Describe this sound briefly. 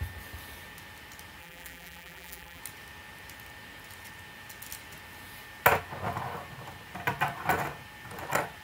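Plastic K'nex pieces clicking and knocking as a toy skateboard is handled and set on a wooden tabletop.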